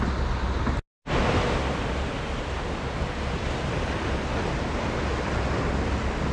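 Small sea waves washing against a rocky breakwater and pebble shore, with wind buffeting the microphone throughout. The sound cuts out completely for a moment about half a second in.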